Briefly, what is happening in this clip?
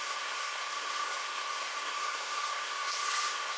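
Arc welding at a steel bench: a steady electrical hum and hiss.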